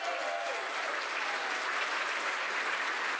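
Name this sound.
applause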